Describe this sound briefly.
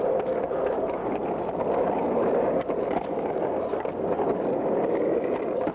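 Freestyle skateboard's wheels rolling and spinning on asphalt in a loud, continuous, steady rumble.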